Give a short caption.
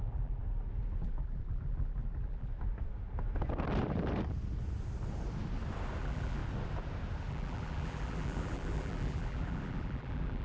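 Wind buffeting the microphone from a moving car, over steady road noise.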